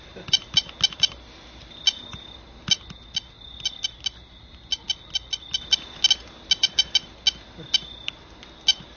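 Rapid, irregular clicking of BlackBerry keys as thumbs type on the phone's keyboard, sometimes several clicks in quick succession, sometimes a short pause between them.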